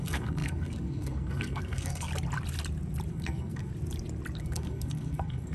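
Water splashing and lapping in a plastic tub as a baby monkey is paddled and scrubbed through it by hand: many small quick splashes and drips, over a steady low hum.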